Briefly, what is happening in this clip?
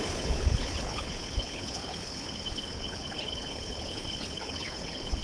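Night insects chirring steadily in a high band.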